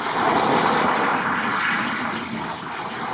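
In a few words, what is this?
ambience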